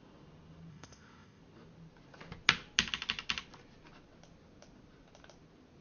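Keystrokes and clicks on a computer keyboard and mouse: one sharp click about two and a half seconds in, a quick run of keystrokes right after, then a few scattered single clicks.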